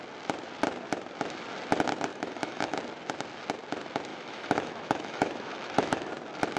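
Fireworks going off: a quick, irregular string of sharp bangs over a steady hiss of burning fountains.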